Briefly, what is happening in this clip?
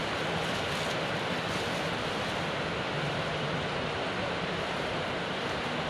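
A steady hiss.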